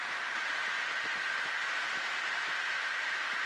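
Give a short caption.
Steady cabin noise of a Cessna 152 in flight, its four-cylinder Lycoming engine and the slipstream blending into an even hiss.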